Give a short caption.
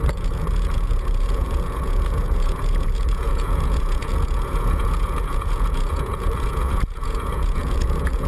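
Two-dog dryland kick scooter rolling fast over a dirt track, a loud steady rumble of wheel noise and wind buffeting the handlebar-mounted camera.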